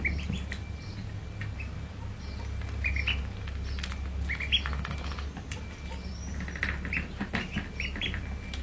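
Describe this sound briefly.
Ducklings peeping: short, high chirps in scattered clusters, over a steady low hum.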